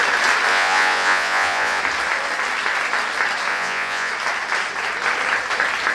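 Theatre audience applauding, loud at first and slowly thinning, so that single claps stand out more toward the end.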